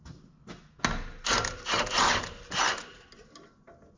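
Hand tools and metal engine parts clattering and scraping during an engine teardown. A cluster of loud bursts starts about a second in and lasts about two seconds, with lighter clicks around it.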